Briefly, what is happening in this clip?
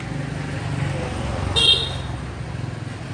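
Street traffic.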